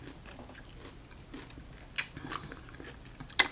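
Cooked mussel shells clicking lightly as they are picked through by hand, with a few sharp clicks and the sharpest just before the end, over quiet eating sounds.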